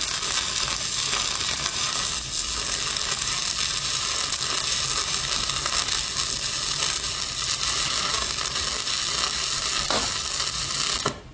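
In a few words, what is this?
welding arc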